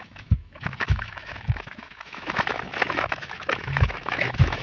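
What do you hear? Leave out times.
Water splashing and sloshing in a plastic basin as plastic scooter body panels are scrubbed with a brush, with irregular dull knocks of the panels against the tub.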